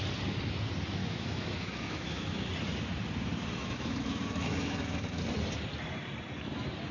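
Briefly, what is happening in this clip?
Road traffic noise.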